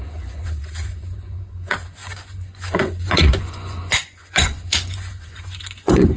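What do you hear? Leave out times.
Gloved hands handling and bending thin sterling silver sheet from weighted candlesticks: scattered clicks, crinkles and light metallic clinks.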